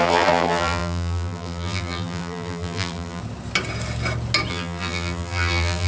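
Portobello mushrooms sizzling in a short burst on the hot grill grate, then metal tongs clicking against the grates a few times as the mushrooms are lifted off, over a low steady hum.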